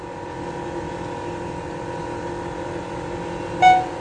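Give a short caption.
A silicone spatula spreading cream over vermicelli in a frying pan, with short knocks.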